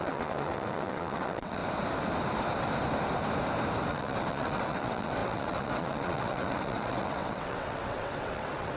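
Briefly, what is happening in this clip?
Mountain torrent rushing over rock cascades, a steady wash of water noise.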